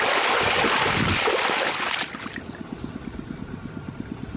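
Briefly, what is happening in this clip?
Hands splashing and churning through shallow muddy water while digging in the mud for fish, coming in uneven surges.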